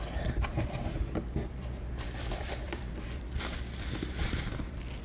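Plastic wrapping around a baitcasting reel crinkling and rustling as the reel is handled and lifted out of its cardboard box, with scattered light clicks of handling.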